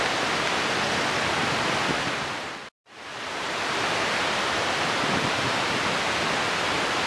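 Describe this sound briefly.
Steady outdoor background noise, an even hiss with no distinct events.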